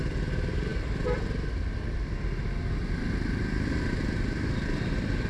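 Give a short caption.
KTM motorcycle running at low speed in stop-and-go traffic, heard from the rider's own bike with a dense, steady low rumble of engine and wind on the camera microphone.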